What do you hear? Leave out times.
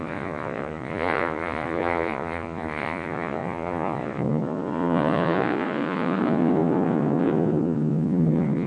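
Lockheed XH-51A compound helicopter, rotor and auxiliary jet engine, flying low past and climbing: a continuous rushing aircraft noise that swells and fades as it passes.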